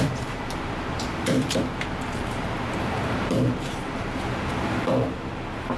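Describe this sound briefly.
Kitchen knife chopping through flathead fish head and bones on a plastic cutting board.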